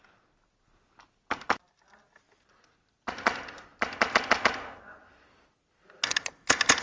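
Airsoft M4 with a PolarStar Jack HPA engine firing several short bursts of rapid, crisp shots, about seven a second, echoing in the confined rock cave.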